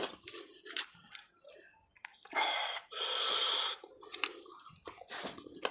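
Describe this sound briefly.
Close-miked wet chewing and lip and mouth clicks of a person eating mutton curry with bone-in meat.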